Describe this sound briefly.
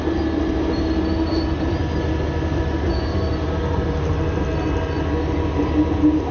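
Caterpillar D6T bulldozer's diesel engine running steadily, heard from inside the cab.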